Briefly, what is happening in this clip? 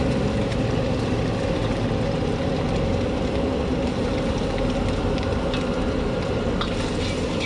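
An egg sizzling in hot oil in a wok, with a metal ladle clinking and scraping against the wok as it stirs and scrambles the egg, over the steady rush of the gas wok burner.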